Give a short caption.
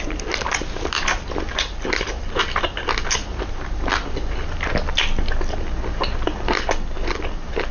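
Close-miked chewing of a mouthful of food from a bowl of peanut soup.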